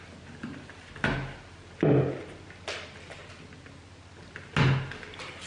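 Pliers and wires knocking and clicking in a light-switch back box while the neutral conductors are worked for a Wago connector: four sharp knocks, the loudest about one and a half seconds in.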